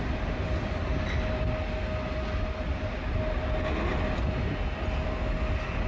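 Train running on the tracks: a steady low rumble with a constant, unchanging whine over it.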